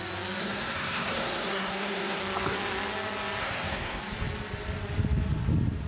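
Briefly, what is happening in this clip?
DJI Mavic Pro quadcopter's propellers spinning up for takeoff with a rising whine, settling into a steady buzzing hum as it flies.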